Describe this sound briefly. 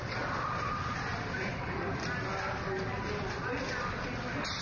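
Subway station ambience around an R68 train standing at the platform.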